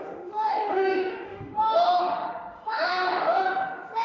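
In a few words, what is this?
children's voices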